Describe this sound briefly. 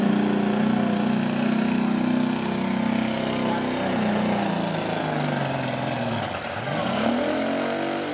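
Diesel pickup truck engine running hard at full throttle while pulling a weight-transfer sled.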